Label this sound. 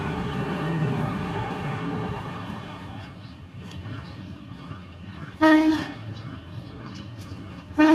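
train horn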